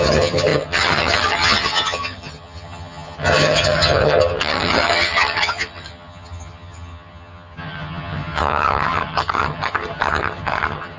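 Large soda bottles hitting concrete steps: two loud crashes, each with a splash of spilled drink, then a glass bottle clinking and cracking against the concrete in a quick run of sharp knocks.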